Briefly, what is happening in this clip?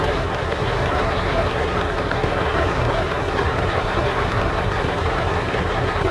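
Scania 460 V8 diesel truck engine idling steadily through a loud open exhaust pipe, with a deep, even pulsing beat.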